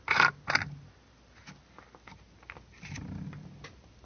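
Handling noise at a workbench: two short scraping rustles in the first second, a few faint clicks, then a low rumble near the end as the camera is moved.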